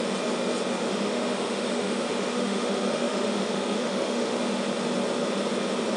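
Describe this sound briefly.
Steady background hiss with a faint low hum, even and unchanging, with no distinct sounds standing out.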